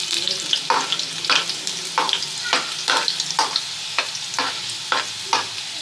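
Chopped onion frying in hot ghee in a small pan, sizzling as it browns toward golden, while a spoon scrapes and stirs it with sharp strokes about twice a second.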